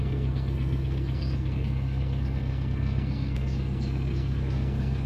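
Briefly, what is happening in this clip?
Narrowboat engine running steadily under way, a constant low drone.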